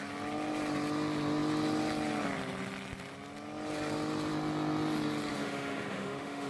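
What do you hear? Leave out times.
Kawasaki TJ 35 E two-stroke brushcutter engine running at high revs while mowing weeds.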